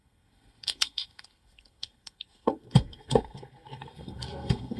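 Handling noise from a 1:50 scale diecast metal bulldozer model: a string of small sharp clicks and rattles, then a few knocks and a stretch of scraping and shuffling as models are set down and moved about on the table.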